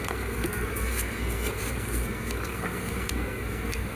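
A few light, sharp clicks of small metal tools, such as tweezers, touching the perfboard during soldering, over a steady low hum.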